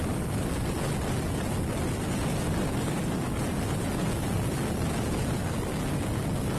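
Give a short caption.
Honda TMX 125's single-cylinder four-stroke engine running at high revs at about 120 km/h, under heavy wind rush on the microphone.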